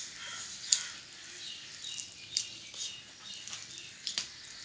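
Fingers mixing rice and curry on a stainless steel plate, with soft wet squishing and a few sharp clicks of fingers against the metal, about one, two and a half and four seconds in.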